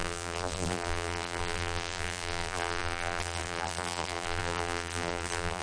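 A few scattered clicks and knocks over a steady low hum, the loudest knock about four seconds in.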